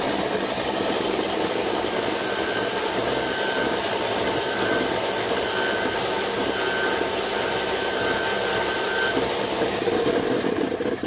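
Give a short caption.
Electric drill running at full speed, spinning a circular saw's armature while a flat file is held against the copper commutator to skim off the surface eaten by sparking brushes.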